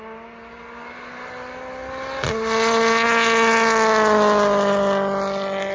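A BTCC touring car's turbocharged four-cylinder engine passing at speed at a steady high pitch. It builds as the car approaches, is loudest as it goes by, then drops slightly in pitch and fades as it moves away.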